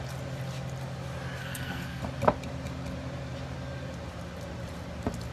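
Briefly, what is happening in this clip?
Bare hands squishing and kneading thick, wet homemade texture paste in a plastic cup, over a steady low mechanical hum.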